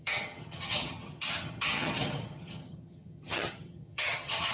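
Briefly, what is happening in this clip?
Clatter, knocks and scraping of the spray booth's sheet-metal panels and fittings being handled and fitted by hand, in uneven bursts, over a steady low hum.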